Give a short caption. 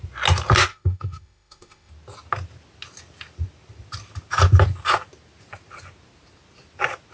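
Handling noise from a Makita UC4041A electric chainsaw's plastic housing as it is turned over on a wooden table: scattered clicks, scrapes and light knocks, with a few louder knocks.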